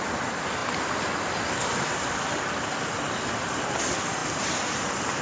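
Steady, even rushing outdoor noise, such as distant traffic and wind, with a few faint clicks.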